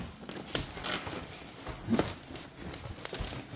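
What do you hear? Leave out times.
A cardboard box and its plastic packing straps being handled: irregular knocks, thumps and rustles.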